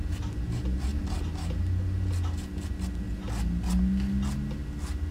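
Paintbrush bristles scratching across burlap in a quick series of short strokes, with a low steady hum underneath.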